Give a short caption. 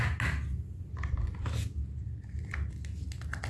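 Knife cutting through fresh produce.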